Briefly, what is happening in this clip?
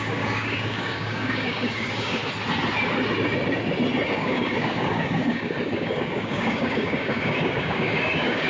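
Indian Railways passenger train passing at close range, its coaches' wheels clattering and rattling steadily over the rail joints.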